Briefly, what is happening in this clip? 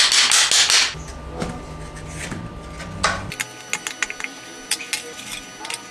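Hand sanding of wood with a sanding block in steady strokes.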